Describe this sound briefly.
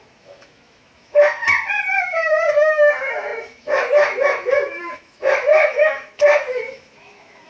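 A dog whining and yelping again and again: drawn-out whines that slide down in pitch, with bursts of short yelps between them.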